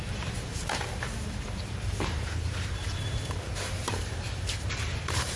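Tennis rally on a clay court: a few sharp knocks of the ball off the rackets, one to two seconds apart, over a steady low rumble.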